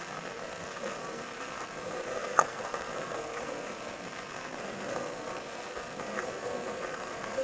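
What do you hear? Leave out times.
Steady underwater noise picked up by a camera below the surface.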